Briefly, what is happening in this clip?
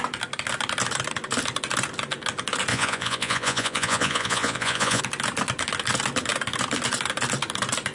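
Fast touch-typing at over 100 words a minute on a Satan GH60 60% mechanical keyboard with light 35 g Gateron Clear linear switches and ABS doubleshot keycaps.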